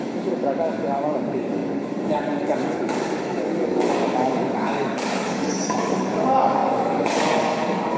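People talking throughout, with a few sharp racket hits on a shuttlecock during a doubles badminton rally.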